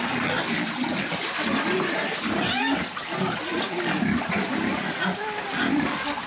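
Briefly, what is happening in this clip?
Several pigs grunting repeatedly as they crowd around water being poured into their pen, with the water splashing from a watering can.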